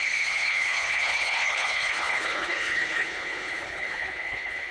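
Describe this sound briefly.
Passenger train passing at high speed.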